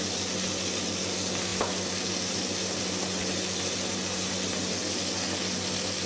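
Mahi-mahi fillet sautéing in olive oil, sizzling steadily in the pan over a steady low hum, with one light knock about one and a half seconds in.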